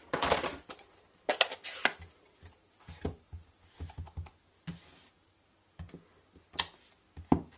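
Irregular clicks and taps of a clear acrylic stamp block and a plastic ink pad case being handled, as the block is tapped onto the ink pad and pressed onto card. A short rustle comes about five seconds in.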